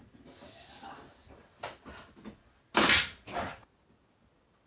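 Pneumatic nail gun firing twice into ceiling paneling, two sharp cracks half a second apart about three seconds in, after a faint hiss and a light knock.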